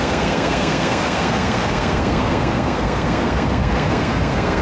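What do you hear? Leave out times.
Heavy ocean surf churning and breaking against rocks in a narrow channel, with wind on the microphone.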